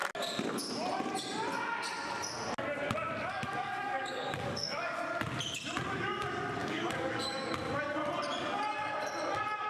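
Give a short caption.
Basketball dribbling on a gym floor, with voices echoing through the large hall.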